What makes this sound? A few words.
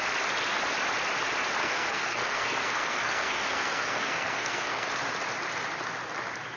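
applause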